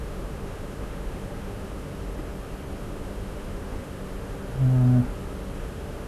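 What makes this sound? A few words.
room tone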